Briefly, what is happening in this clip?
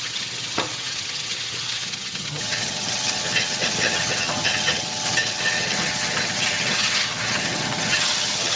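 Ground beef burger patties frying in oil in a cast iron skillet.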